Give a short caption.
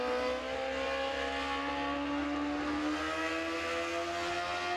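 Honda CBR sportbike engine held at high revs while the bike stands still, its pitch climbing slowly and steadily.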